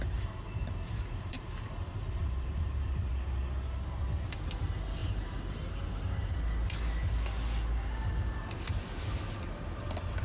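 Snow brush and ice scraper sweeping and scraping snow off car windows, heard from inside the car, with several sharp knocks of the scraper against the glass. A steady low rumble runs underneath.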